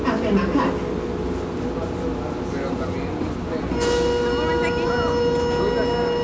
Soundscapes > Urban
Public address system announcing arrival to Atemajac train station in Guadalajara, México.
ambience, field-recording, Guadalajara, train, urban